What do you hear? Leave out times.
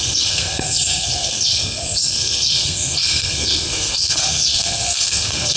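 Forest birds calling.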